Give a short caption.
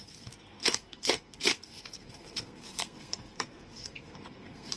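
A courier parcel's plastic-and-paper wrapping being torn open and crumpled by hand, with irregular ripping and crackling and sharp crinkles throughout.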